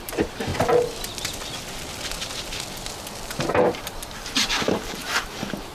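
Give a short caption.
Clanks and knocks of a metal bin's lid and long tongs during a smoky pottery firing: four or five sharp strikes over scraping and rustling.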